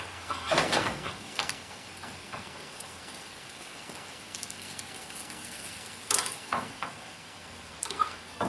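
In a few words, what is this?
metal clanking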